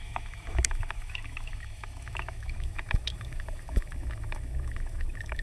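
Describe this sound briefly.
Underwater sound heard through a camera housing as a freediver fins along.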